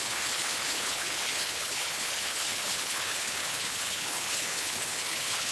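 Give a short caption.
Waterfall rushing over rocks close by: a loud, steady hiss of falling water with no change throughout.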